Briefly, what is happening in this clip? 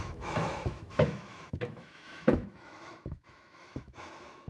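A person panting heavily in quick breaths.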